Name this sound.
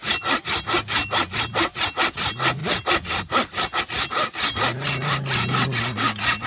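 hand saw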